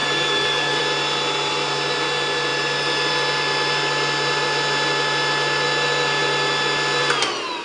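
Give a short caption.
Battery-powered hose-suction motor of a Casdon toy Dyson DC14 vacuum cleaner running while it sucks up polystyrene balls.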